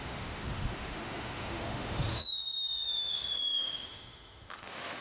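Small category 1 ground firework burning on paving, hissing as it sprays sparks. About two seconds in it switches abruptly to a shrill whistle that slides slowly down in pitch for about a second and a half, then goes back to hissing, which dips briefly near the end before picking up again.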